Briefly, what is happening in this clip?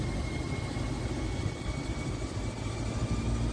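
Nissan RB20E inline-six making a full-throttle pull on a chassis dyno.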